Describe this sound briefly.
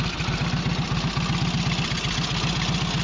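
1946 Indian Chief's flathead V-twin engine idling steadily, still warming up after a cold start, with its idle kept fast until it warms enough to slow down.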